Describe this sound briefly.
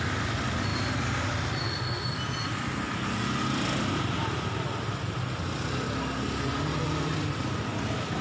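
Steady street traffic noise: the engines of passing road vehicles running continuously as a low rumble.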